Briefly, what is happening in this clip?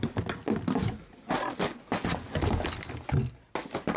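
Plastic shower-gel bottles handled in a cardboard box: a run of irregular clacks and knocks as they are lifted and bump against each other and the box.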